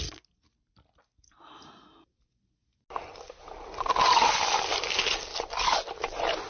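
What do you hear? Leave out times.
Crunching and scraping in short bursts as a glazed rack of barbecued pork ribs is handled and sliced on a wooden cutting board.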